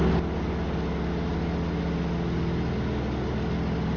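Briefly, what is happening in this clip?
Microlight trike's engine running steadily at taxi power, its pusher propeller turning, heard muffled as a low drone.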